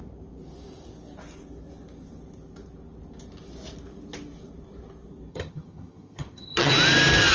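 A few light taps and knocks from handling the cabinet door, then a DeWalt cordless driver runs for about a second and a half near the end, driving a screw into the bifold door's hinge, its motor whine falling in pitch.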